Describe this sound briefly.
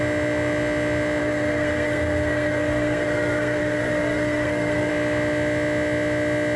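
A steady electrical hum made of several constant tones over a faint hiss, unchanging throughout.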